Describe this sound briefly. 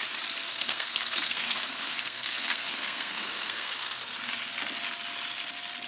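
Shark upright vacuum cleaner running over carpet, its motor giving a steady tone under a dense clicking crunch as bits of debris are sucked up through the nozzle.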